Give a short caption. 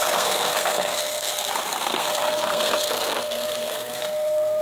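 Vacuum cleaner running with a steady motor whine while it sucks up crunchy dry debris, which crackles in irregular surges.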